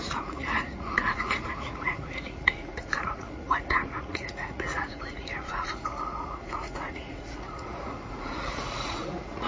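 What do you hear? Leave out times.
A young woman talking very softly, close to a whisper, with faint short clicks among the words.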